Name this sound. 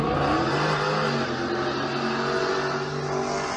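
car engine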